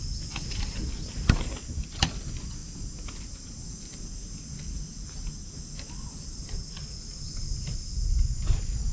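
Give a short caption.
Steady high-pitched drone of insects in dry forest.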